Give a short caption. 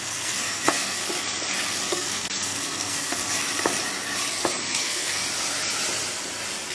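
Onions, bell peppers and tomato paste sizzling in a pan as they are stirred.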